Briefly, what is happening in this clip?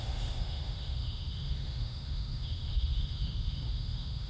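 Outdoor ambience.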